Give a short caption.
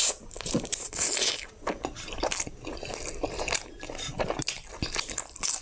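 Close-miked eating of chole bhature by hand: biting, chewing and wet mouth sounds, with a dense, irregular run of small crunches and clicks.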